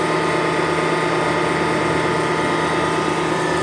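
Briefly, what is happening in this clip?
Enerpac hydraulic power unit of a Parker 83C-001 hose crimper running through a crimp cycle.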